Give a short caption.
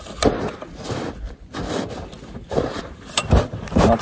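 Boots crunching and stomping on snow.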